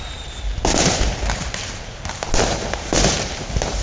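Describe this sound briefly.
Consumer fireworks and firecrackers going off all around: irregular sharp bangs, some loud and some fainter, with crackling between them and a few whistles gliding down in pitch.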